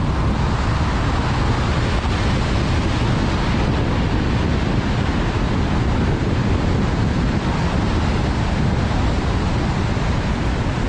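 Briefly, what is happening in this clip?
Steady road and wind noise of a car travelling at highway speed on wet pavement, tyres hissing over the wet road.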